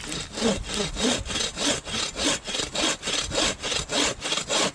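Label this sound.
bow saw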